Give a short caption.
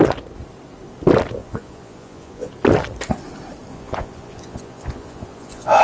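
A person gulping down a glass of soft drink in one go, close to a clip-on mic.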